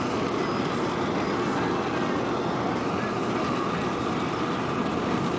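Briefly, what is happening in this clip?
Steady road and engine noise of a moving car, heard inside the cabin.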